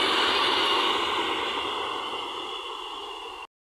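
Container freight wagons rolling past on the rails, the wheel-and-rail noise steadily fading as the train moves off, then cutting off suddenly near the end.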